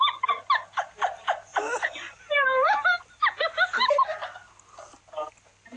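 People laughing hard in quick, repeated bursts, trailing off into a few quieter bursts near the end.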